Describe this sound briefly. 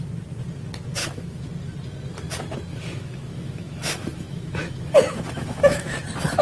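A small dog and a kitten play-fighting.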